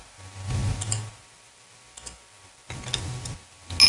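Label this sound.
ticks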